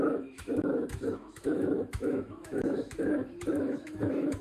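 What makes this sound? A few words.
dog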